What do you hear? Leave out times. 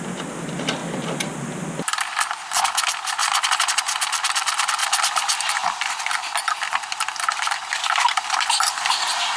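Ratchet wrench clicking in several rapid runs as the bolts of an ATV plow mount are tightened from underneath, with small metal clinks of nuts and hardware in between. The sound is thin, with no low end.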